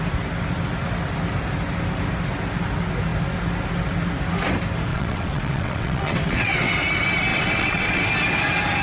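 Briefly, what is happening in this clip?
The motor of a Winnebago Vista 35B motorhome's slide-out room running as the room extends, a steady whine with several pitches at once.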